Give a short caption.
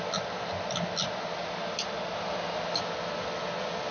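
A 3D printer's Z-axis stepper motor gives a steady whirring hum as it lowers the printhead, slowly growing louder. Over the first part come a dozen or so short clicks from its rotary control knob being turned.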